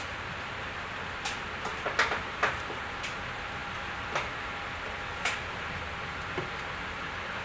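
Paintbrush dabbing and scraping a white coating onto a fibreglass cooler mould: irregular sharp ticks and clicks, the loudest a couple of seconds in, over a steady background hiss.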